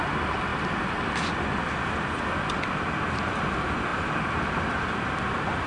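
Steady airliner cabin noise on final approach: the Airbus A380's engines and rushing air heard from inside the cabin, with a few faint clicks.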